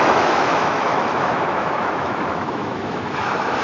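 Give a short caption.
Sea waves breaking on a beach.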